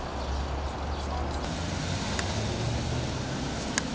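Street traffic noise: a steady low rumble of passing vehicles under a general city hiss, with a faint click about halfway through and another near the end.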